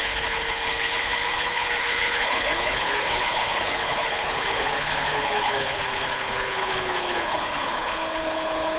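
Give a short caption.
Two cordless drill motors running under gamepad control through an Arduino, their whine rising and falling over and over as the stick speeds up and slows each one.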